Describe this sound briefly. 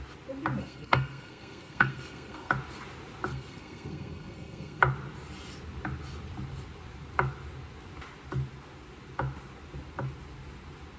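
Kitchen knife cutting through a block of oncom (fermented soybean cake).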